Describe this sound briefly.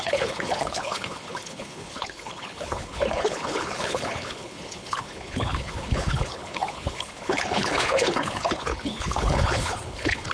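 Canoe paddle strokes in calm water from an Old Town Pack canoe.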